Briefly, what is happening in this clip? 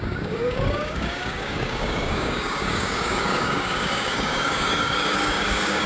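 Turboprop engine of a Piper PA-46 Malibu Jetprop DLX starting.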